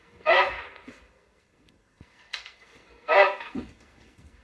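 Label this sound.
voice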